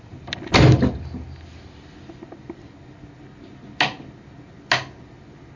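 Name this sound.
washing machine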